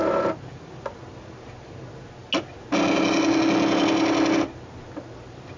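Cricut die-cutting machine's motors running as the cutting carriage and mat move during a cut: a short run at the start and a longer, steady run about two and a half seconds in, with a sharp click between them and another near the end.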